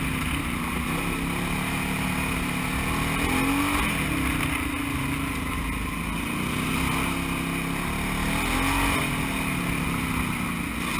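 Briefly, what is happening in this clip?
Side-by-side UTV's engine running while driving along a dirt trail, its pitch rising and falling with the throttle.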